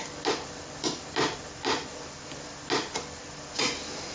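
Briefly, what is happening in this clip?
Sharp, irregular clicks and taps of a metal putty knife knocking against a tub of glazing compound and a timber window frame as putty is scooped out and pressed into place.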